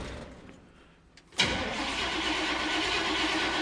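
A 350 V8 in a Model T hot rod being started: the engine noise dies away within the first second, then it turns over again suddenly about one and a half seconds in and keeps going steadily. It is running on a freshly primed carburettor that still needs tuning and won't settle into a clean idle.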